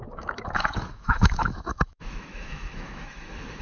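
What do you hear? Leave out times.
Wind buffeting an action camera's microphone during a kiteboarding jump.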